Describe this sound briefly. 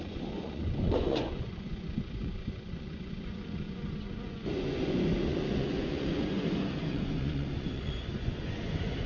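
Pickup truck engine running while it backs a boat trailer into the lake and drives it out again.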